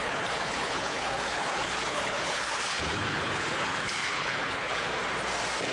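Ice hockey play on a rink: a steady noisy din of skates on the ice and sticks, with a low thud about two and a half seconds in.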